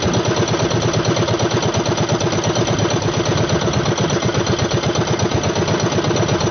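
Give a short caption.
Small boat engine running steadily at an even idle, with a fast regular pulse and no change in speed.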